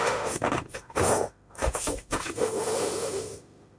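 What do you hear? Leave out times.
A latex heart balloon being blown up by mouth.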